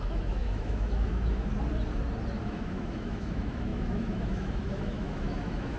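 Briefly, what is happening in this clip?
City street ambience: a steady low rumble of traffic with indistinct voices of people nearby.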